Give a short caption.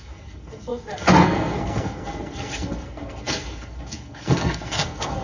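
A large plastic-wrapped piece of furniture being tipped upright and set on a moving dolly.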